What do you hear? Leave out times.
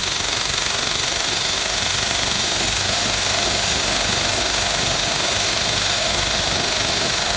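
Walk-behind road saw, run by a small engine, cutting a groove in pavement: a steady, loud grinding of the blade in the surface over the engine's running.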